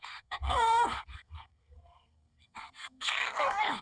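Week-old newborn puppies whimpering: a short cry falling in pitch about a second in, and a longer, louder cry near the end, with brief rustling at the start.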